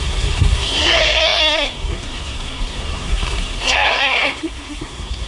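A goat bleating twice, each call about a second long with a quavering pitch.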